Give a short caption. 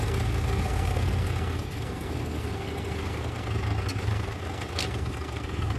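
Tractor diesel engine running under way, heard close up from the driver's seat.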